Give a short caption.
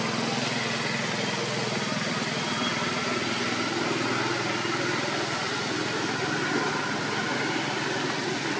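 Steady outdoor background noise, an even hiss with faint, indistinct voices in the distance.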